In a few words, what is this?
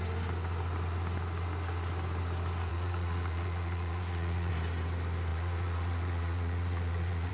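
diesel engine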